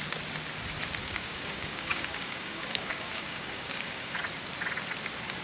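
Steady high-pitched insect drone with a few faint ticks and clicks scattered through it; one sharper click about halfway through.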